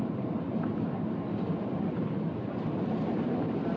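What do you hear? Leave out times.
New York City subway train running at speed, heard from inside the car: a steady rumble of wheels on rails, a little louder in the first moment.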